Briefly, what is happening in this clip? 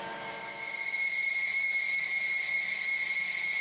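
Metal lathe running with a gear ring blank spinning in its chuck while the tool faces it down to depth.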